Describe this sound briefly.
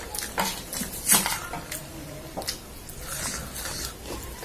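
A person chewing mouthfuls of rice and curry eaten by hand: irregular mouth smacks and clicks throughout.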